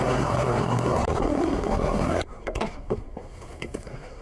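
A loud, steady machine hum cuts off suddenly about two and a half seconds in. After it come a few faint clicks and knocks.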